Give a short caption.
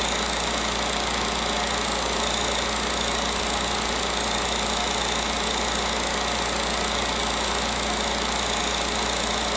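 16mm film projector running: a steady mechanical whir and hiss with a constant high whine, unchanging throughout.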